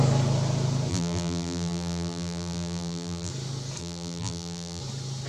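A steady, low motor engine drone that fades gradually, with a few faint ticks.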